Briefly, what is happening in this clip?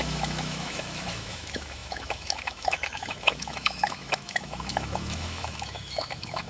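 A dog lapping water.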